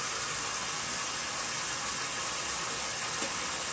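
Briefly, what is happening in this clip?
Warm-rinse water pouring steadily into the tub of a belt-drive Whirlpool Supreme top-load washer.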